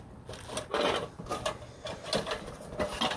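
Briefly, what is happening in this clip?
Galvanized steel Havahart live trap being handled: scattered clicks, taps and rattles of its sheet-metal body and wire door.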